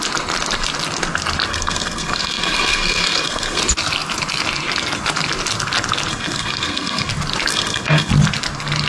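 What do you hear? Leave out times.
Brown mushroom gravy simmering around meat patties in a frying pan: a faint, steady bubbling and crackle with small clicks.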